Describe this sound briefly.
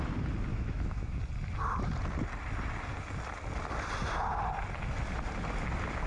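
Mountain bike descending a dirt and stone singletrack: wind buffeting the microphone over the rumble of knobby tyres on the ground and the bike rattling.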